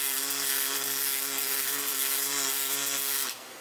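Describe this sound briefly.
Robotic MIG welding arc.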